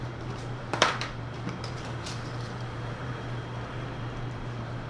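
Steady low machine hum of kitchen equipment, with one sharp click about a second in and a few fainter ticks after it.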